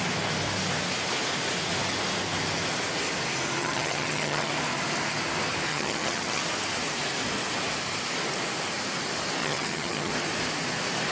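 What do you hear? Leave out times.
Heavy downpour in a severe thunderstorm: a steady, dense rush of driving rain and wind.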